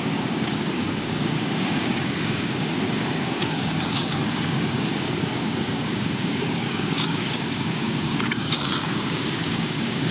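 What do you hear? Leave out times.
Steady low rumble with a faint hum in it, of the kind road traffic or a running engine makes, with a few faint sharp clicks over it.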